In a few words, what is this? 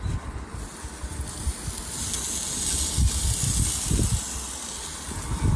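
electric grill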